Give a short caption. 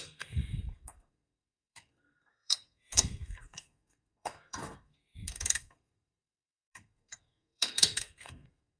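Torque wrench ratcheting and clicking on the cylinder head bolts of an 8 hp Tecumseh engine, with metal clinks as the socket is moved from bolt to bolt. The clicks come irregularly, singly and in short groups. This is the first tightening pass at about 120–130 inch-pounds, working toward 200.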